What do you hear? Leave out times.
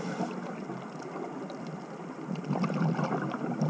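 Scuba diver breathing through a regulator, heard underwater through the camera housing.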